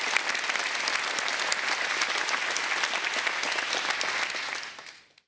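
Audience applauding, a dense clatter of many hands clapping that fades and then cuts off shortly before the end.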